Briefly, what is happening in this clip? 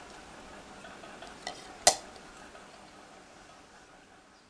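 Dough being kneaded by hand in a steel plate.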